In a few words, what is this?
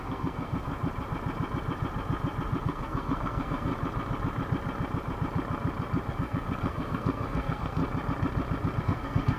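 boat engine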